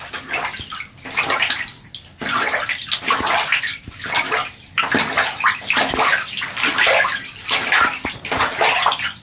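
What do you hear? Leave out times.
Two young ducks paddling and dabbling in bathtub water: irregular small splashes and sloshing against the tub.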